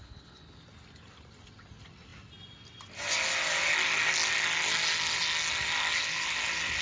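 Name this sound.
pressure washer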